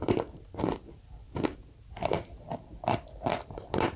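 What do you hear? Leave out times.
Close-up biting and chewing of small pieces of dry white chalk: sharp, irregular dry crunches in quick runs, broken by a couple of brief pauses.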